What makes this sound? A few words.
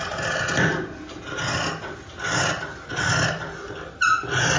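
scissors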